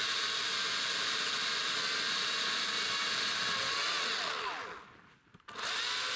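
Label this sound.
chainsaw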